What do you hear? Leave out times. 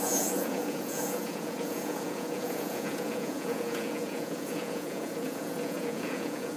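Metal lathe running under power while a carbide threading insert chases an M50 x 1.5 thread on a steel workpiece: a steady gear-train hum with a hiss of cutting that comes and goes.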